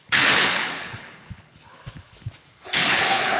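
A sudden loud crash that dies away over about a second and a half, then a few soft thumps. Near the end a voice cries out.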